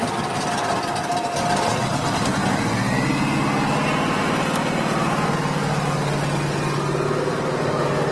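GAZ-66 truck's engine running steadily while its front winch reels in the cable. A whine rises about two and a half seconds in, and the engine note then holds firmer.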